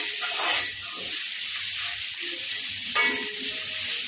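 Chopped onions, green chillies, peanuts and curry leaves sizzling in hot oil in a metal kadhai. A slotted steel spatula scrapes across the pan as they are stirred, with the sharpest scrapes at the start and about three seconds in.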